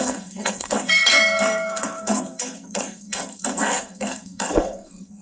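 A steel ladle scraping and knocking against a wok as cashews and charoli are stirred in ghee, several strokes a second. About half a second in, a metallic ringing tone sounds for over a second.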